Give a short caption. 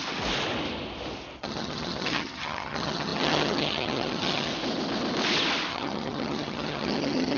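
Battle noise of gunfire and artillery explosions, dense and continuous, with several louder blasts standing out.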